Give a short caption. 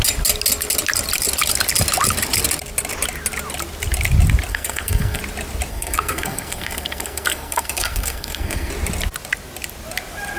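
Wire whisk beating eggs in a glass bowl: rapid, dense clinking of the metal wires against the glass, in two long spells with lighter taps between.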